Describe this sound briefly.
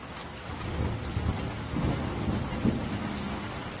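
Steady rain-like hiss with low rolling rumbles like thunder.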